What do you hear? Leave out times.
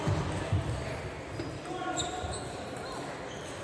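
Table tennis rallies in a large, echoing sports hall: the ball clicking off bats and table.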